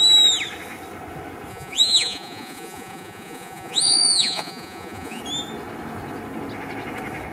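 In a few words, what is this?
whistle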